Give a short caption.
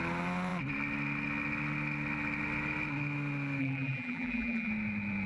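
YCF 125cc four-stroke pit bike engine heard close from an onboard camera, revving up and down through the corners, with wind rushing over the microphone.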